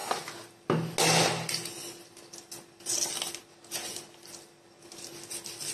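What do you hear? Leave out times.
Chef's knife cutting a raw chicken leg apart on a plastic cutting board: soft slicing, scraping and tearing of skin and meat.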